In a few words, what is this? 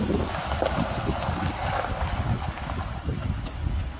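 wind noise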